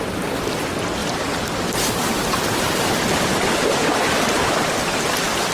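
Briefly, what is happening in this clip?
Ocean surf washing along the shore: a steady rush of water.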